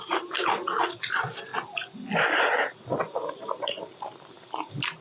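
Close-up chewing of curry and rice eaten by hand, with many short wet clicks and smacks from the mouth and one longer noisy burst about two and a half seconds in.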